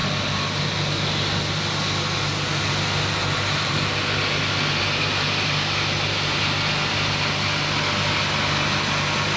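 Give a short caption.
Rotary drum charcoal carbonization furnace running.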